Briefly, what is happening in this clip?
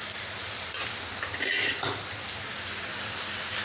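Chopped onions sizzling steadily in hot oil in a non-stick frying pan, with the scattered scrapes and taps of a spatula stirring them.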